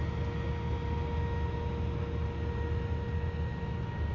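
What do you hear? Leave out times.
Steady low rumble of a car running, with a few faint steady high tones above it.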